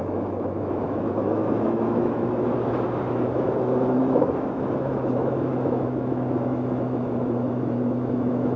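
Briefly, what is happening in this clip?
Motorcycle engine running under way, with a steady low hum and pitch glides up and down as the revs change, over wind and road noise on the bike-mounted microphone.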